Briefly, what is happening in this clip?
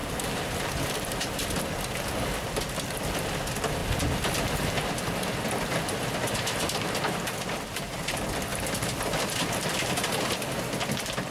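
Thunderstorm rain pattering on a window, a dense spatter of drops that swells and eases.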